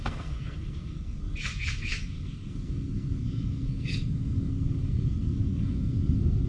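Small bird chirping: three quick chirps about one and a half seconds in and one more a couple of seconds later, over a steady low rumble.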